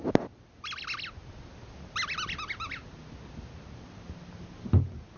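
A sharp knock, then two quick runs of rapid high squeaks, each squeak falling in pitch, from a dog's squeaky ball being squeezed. A dull thump comes near the end.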